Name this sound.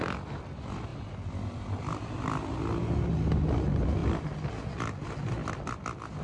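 quad bike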